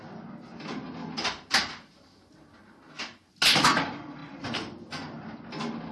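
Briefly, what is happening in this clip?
Pool balls clacking through a run of shots: the cue tip striking the cue ball and balls colliding, heard as many sharp knocks in quick clusters. Between them is a low rumble of balls rolling and of potted balls dropping into the table.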